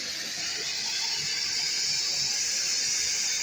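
A ground spark fountain hissing steadily as it throws up a column of sparks.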